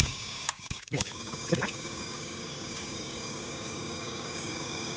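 A few clicks in the first two seconds, then a hose-fed gas blowtorch burning with a steady hiss as it heats a copper elbow joint for soldering.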